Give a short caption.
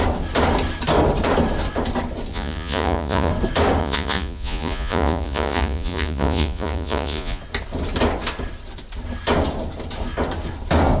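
Pliers and a washing machine water hose fitting knocking and clicking irregularly as the hose is worked off its wall valve, with a couple of louder clunks.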